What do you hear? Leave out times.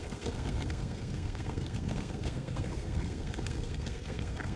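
Mountain bike rolling fast down a dirt singletrack: tyres running over earth, dry leaves and stones, with frequent sharp knocks and rattles from the bike over the rough ground, under steady rumbling wind noise on the microphone.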